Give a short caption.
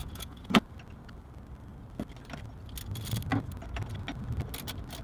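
Socket wrench clicking and metal clinking in irregular ticks as the 10 mm bolts of a thermostat housing are tightened down.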